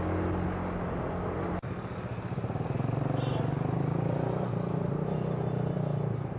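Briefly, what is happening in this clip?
Motorcycle engine running steadily while riding in city traffic, with road and wind noise.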